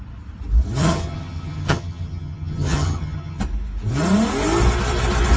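Volkswagen Golf Mk5 R32's 3.2-litre VR6 is blipped twice from idle. Each time, as the revs fall, it gives a single sharp exhaust bang. The engine is then revved up and held high, near 7,000 rpm.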